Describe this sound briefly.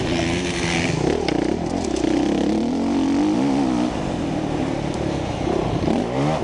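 Honda CRF450 motocross bike's single-cylinder four-stroke engine revving hard on the dirt track, its pitch climbing and dropping back over and over as the rider accelerates, shifts and rolls off into corners.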